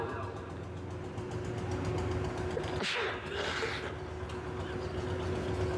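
A man's single short, sharp sob about halfway through, picked up close on a microphone, with a softer breathy sound just after. A steady low hum runs underneath.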